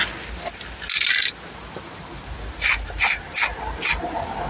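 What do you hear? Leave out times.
Aerosol spray-paint can spraying in many short hissing bursts, with a few longer sprays, as camouflage spots are dabbed onto a canteen.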